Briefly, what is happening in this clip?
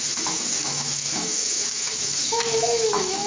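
Hot oil sizzling loudly and steadily in a kadai as whole spices fry, starting suddenly, with a slotted metal spatula stirring and ticking against the pan.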